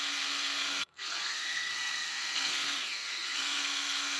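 Electric drill spinning a valve lapping stick, lapping a valve against its seat in an aluminium Chevy 2.2 Ecotec cylinder head with lapping compound to break the glaze. The drill whines steadily, cuts out briefly about a second in, then starts again, its pitch shifting for a moment around three seconds in.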